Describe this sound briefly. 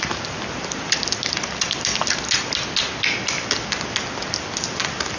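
Six-week-old kitten eating kitten food from a china saucer.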